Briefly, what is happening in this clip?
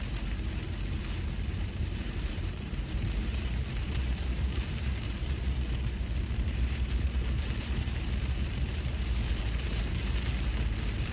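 Steady road noise of a car driving on a wet freeway in heavy rain, heard from inside the cabin: a deep rumble under a hiss of wet tyres and rain on the windshield.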